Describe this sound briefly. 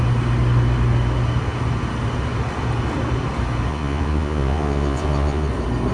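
Steady low rumble of distant engine noise.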